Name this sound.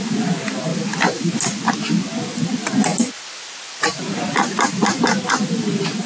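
computer mouse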